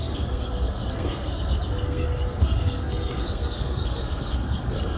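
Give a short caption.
Small birds chirping and twittering, many short high calls overlapping, over a low steady rumble.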